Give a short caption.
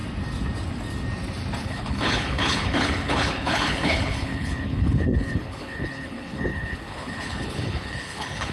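Demolition excavators at work: diesel engines running steadily under clanks and knocks of concrete rubble and steel being broken and moved.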